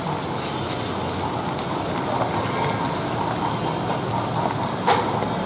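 Small eels deep-frying in a wok of hot oil: a steady, dense sizzle and crackle as they are stirred with a wooden spatula, with one sharp tap about five seconds in.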